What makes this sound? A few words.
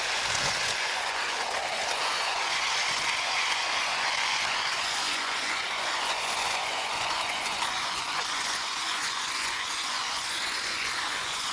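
hedge trimmer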